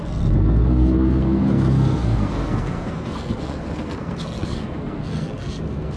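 Motorboat engine running over wind and water noise on the river. It swells louder for a couple of seconds about half a second in, then settles back to a steady hum.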